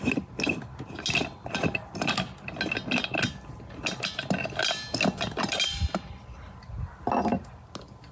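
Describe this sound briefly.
Repeated clanks, knocks and clinks of metal cookware: an Afghan pressure cauldron and its heavy valved lid being handled and set down, with pieces of goose laid on a metal platter. The knocks come in clusters, some ringing briefly.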